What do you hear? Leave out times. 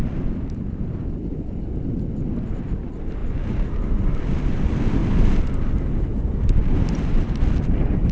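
Wind buffeting the microphone of a camera on a tandem paraglider in flight.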